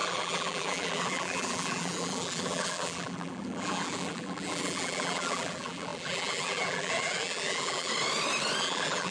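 Radio-controlled buggy driven hard on loose gravel: its motor's high whine rises and falls in pitch as it speeds up and slows, loudest in a long rising run near the end, with gravel scattering under the tyres.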